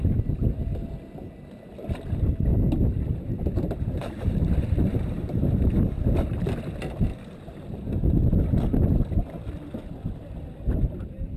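Wind buffeting the microphone over a choppy sea, with water slapping a small boat's hull, rising and falling in irregular gusts. A single sharp knock comes about seven seconds in.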